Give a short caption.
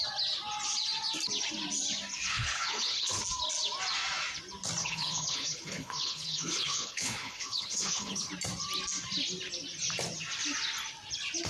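Small birds chirping over and over in short high notes, faint.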